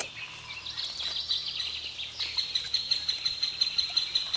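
A small bird calling outdoors in a fast series of high chirps that grow more regular in the second half, about eight a second.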